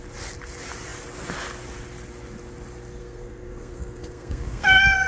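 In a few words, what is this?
cat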